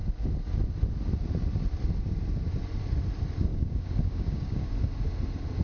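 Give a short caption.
Motorcycle riding along, heard from a camera mounted on the bike: heavy wind rush buffeting the microphone, with the engine's note running faintly underneath and shifting a little in pitch.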